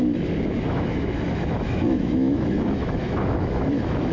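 Trail (dirt bike) motorcycle engine running while riding along a dirt track, its pitch wavering up and down with the throttle, with wind noise on the microphone.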